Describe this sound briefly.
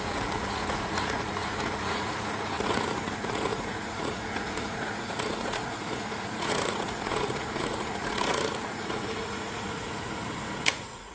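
Electric hand mixer beating butter and powdered sugar into buttercream in a glass bowl: a few light clicks.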